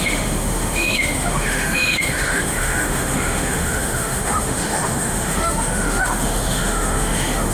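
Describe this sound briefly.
Grey-crowned babblers calling.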